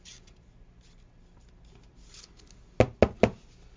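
Plastic handling sounds of a trading card being slid into a rigid plastic toploader, with a quick run of three sharp clicks about three seconds in and one more near the end.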